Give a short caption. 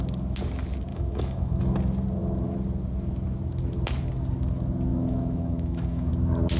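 Wood campfire crackling in a stone fire pit, with a few sharp pops.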